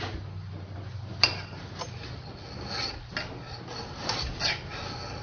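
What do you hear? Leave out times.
Irregular rubbing and scraping from hands working at the edge of a clamped double-bit axe head.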